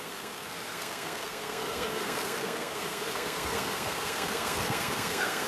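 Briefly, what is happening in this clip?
Ocean waves washing up onto a shore and draining back.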